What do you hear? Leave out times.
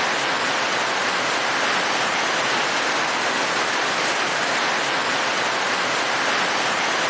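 Steady rain falling: an even, unbroken hiss that does not change.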